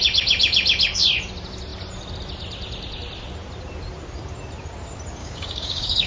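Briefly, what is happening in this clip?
Songbirds singing.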